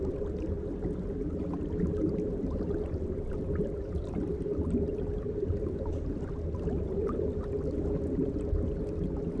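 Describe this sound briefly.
Aquarium water bubbling and running from filters and aeration: a steady, muffled wash of sound with no breaks.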